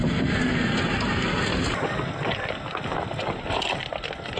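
Loose river stones clicking and knocking under the tyres of a 1/8-scale RC crawler truck, with wind noise on the microphone. A steady rushing noise fills the first couple of seconds, then scattered sharp clicks follow.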